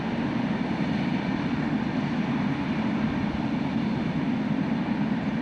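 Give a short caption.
Double-headed steam train, Victorian Railways R class 4-6-4 R711 leading K class 2-8-0 K183, passing close by with its carriages.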